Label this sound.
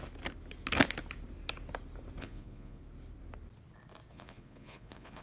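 plastic packaging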